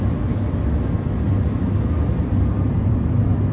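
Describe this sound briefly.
Steady low rumble inside the cabin of the Shanghai maglev train running at about 360 km/h.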